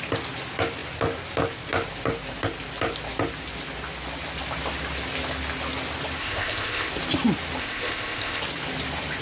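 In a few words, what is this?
machete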